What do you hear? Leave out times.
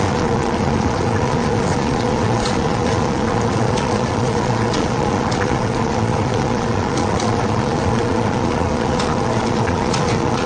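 Breaded pork chops frying in hot oil in a skillet: a steady sizzle with scattered sharp pops and crackles.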